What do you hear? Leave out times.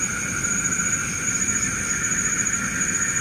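Steady chorus of night insects, several trilling at different pitches without a break, the highest a thin, high whine.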